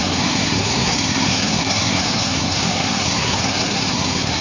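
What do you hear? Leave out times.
1974 Toyota Corolla's four-cylinder engine idling steadily, running again after sitting unused for about 25 years.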